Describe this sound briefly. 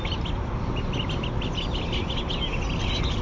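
A flock of month-old Indian Runner ducklings peeping.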